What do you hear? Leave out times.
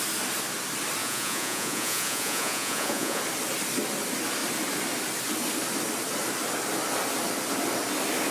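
Pressure washer running steadily: a motor hum under the hiss of the water jet spraying a car's bodywork.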